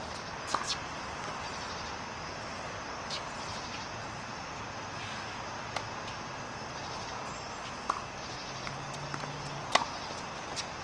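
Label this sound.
tennis ball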